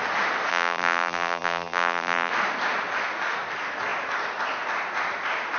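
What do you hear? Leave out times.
Audience applauding, many hands clapping at once.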